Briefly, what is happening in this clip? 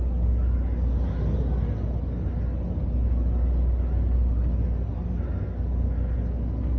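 Steady low rumble of a riverboat ride, with people chatting faintly in the background.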